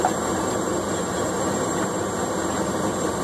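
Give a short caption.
Gas forge burner running with a steady roar.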